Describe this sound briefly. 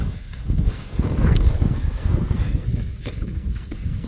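Gusts of wind rumbling on the microphone, with footsteps on grass and scattered clicks and knocks of handling as a small tripod and camera are set up.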